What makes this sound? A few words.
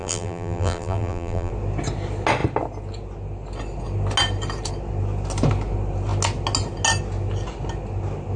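cutlery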